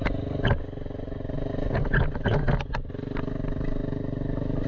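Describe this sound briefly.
Dirt bike engine running close up while riding a rough gravel trail, with several sharp knocks and rattles from bumps and stones under the wheels.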